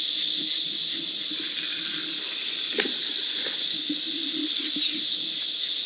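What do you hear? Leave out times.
Steady high-pitched chorus of crickets and other night insects.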